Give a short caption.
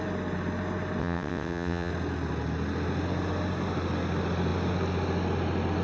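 Sonalika DI-50 RX tractor's diesel engine running steadily under load as it works a rear implement through a flooded paddy field.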